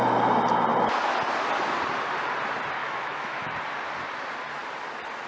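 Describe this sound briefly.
Outdoor background noise.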